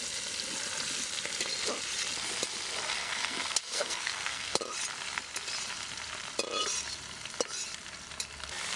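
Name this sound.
frying vegetables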